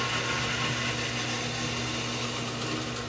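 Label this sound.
water pump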